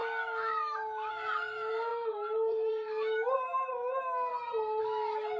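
An adult husky and a litter of husky puppies howling together: several long howls overlap at different pitches, the lowest held steady throughout while higher, wavering voices come and go above it.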